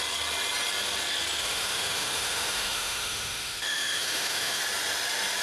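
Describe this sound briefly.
Electric drill spinning a homemade bolted-on cutting blade through lawn grass.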